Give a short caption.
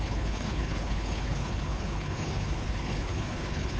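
Cessna 172R's four-cylinder Lycoming engine and propeller running steadily in flight, a loud, even drone heard from inside the cockpit.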